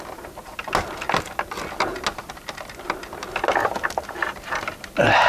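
Scattered light clicks and ticks of an antenna coax cable's connector and wires being handled and fitted onto a controller's input port by hand, the sharpest click about half a second in.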